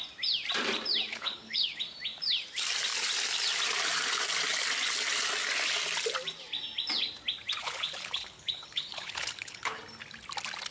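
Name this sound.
pouring water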